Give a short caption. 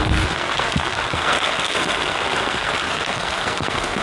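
Steady rain pattering onto black plastic ground sheeting, an even hiss dotted with many small ticks.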